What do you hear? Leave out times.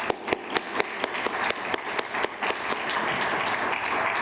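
Audience applauding.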